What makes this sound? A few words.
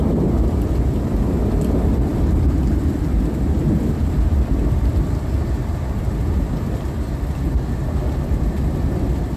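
thunder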